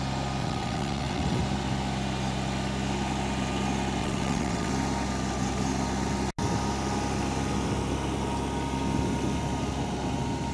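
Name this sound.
tractor engine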